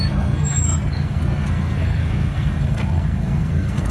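A car engine running close by, giving a steady, deep rumble.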